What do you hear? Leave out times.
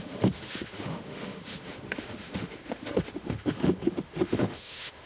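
Handling noise of an old cabin air filter being pulled from its housing and handled over a cloth.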